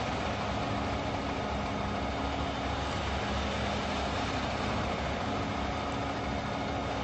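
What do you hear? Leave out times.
Concrete mixer truck's diesel engine idling, a steady even running sound with a faint low hum that wavers in and out.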